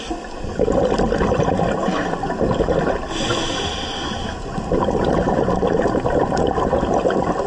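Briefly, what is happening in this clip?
Scuba diver breathing through an open-circuit regulator underwater.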